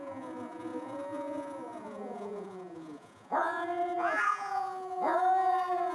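Domestic cat yowling. One long, wavering drawn-out call slides down in pitch at its end; after a short pause it is followed by three shorter yowls in quick succession.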